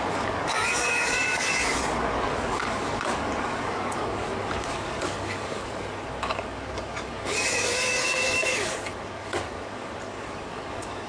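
Small cordless electric precision screwdriver motor running twice, each run lasting about a second and a half with a steady high whine, as it turns out tiny screws in an iPhone 6. A few sharp clicks come between the runs.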